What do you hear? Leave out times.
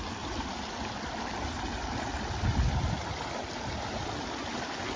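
Shallow rocky stream running over stones.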